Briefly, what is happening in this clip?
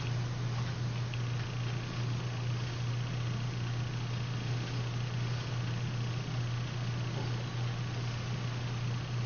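Steady low hum throughout.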